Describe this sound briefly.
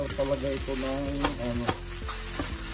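Garlic fried rice sizzling in a hot pan while a metal spoon stirs and scrapes it, with frequent short clicks of the spoon against the pan.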